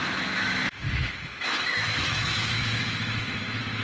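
A 125cc scooter engine starts about one and a half seconds in and then idles steadily.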